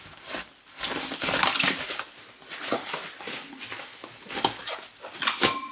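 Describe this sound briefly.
Bubble wrap rustling and crinkling in irregular bursts as it is pulled off a motherboard.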